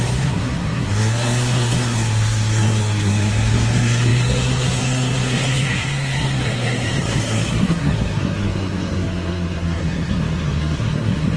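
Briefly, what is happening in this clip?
Lada Niva engine running at low, steady revs in first gear low range as the car crawls through a grassy swamp with barely any throttle. It pulls under load without tearing the turf.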